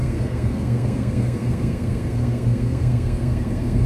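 Engine running steadily nearby: an even, low drone that does not change.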